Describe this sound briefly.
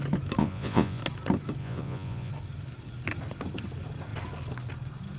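Kitchen knife scraping and tapping against the inside of a cooked horseshoe crab's shell as the roe is scooped out onto a ceramic plate.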